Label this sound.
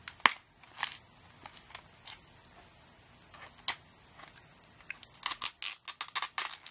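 DVD case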